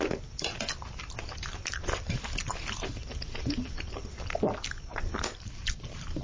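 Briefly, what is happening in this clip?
Close-miked eating.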